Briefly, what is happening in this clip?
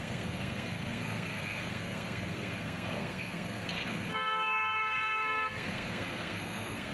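JCB backhoe loader's diesel engine running steadily while it digs.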